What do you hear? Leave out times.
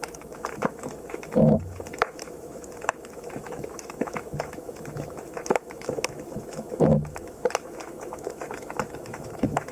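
Underwater sound in a shallow harbour: steady scattered clicking and crackling.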